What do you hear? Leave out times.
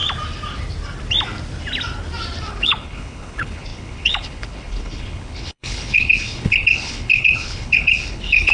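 Female quail calling.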